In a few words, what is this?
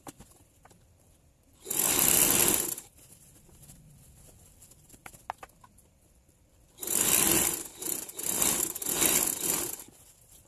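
sewing machine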